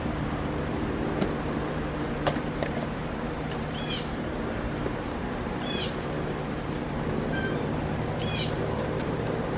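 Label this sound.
animal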